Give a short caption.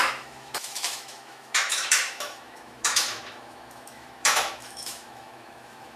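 Steel parts clinking and clanking against a steel welding cart and its perforated table top, as many sharp separate knocks.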